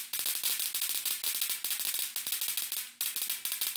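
Ignition coil fired by a repaired MSD capacitive-discharge ignition box, its spark jumping an open gap at the coil tower as a rapid train of sharp snaps, about ten a second, with a short break about three seconds in. The steady sparking shows the box working again.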